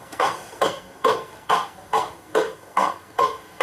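Steady run of short knocks, about two and a half a second, as the cylinder block of a Kawasaki ZZR1100 is tapped down over the pistons and piston rings to seat it on the crankcase.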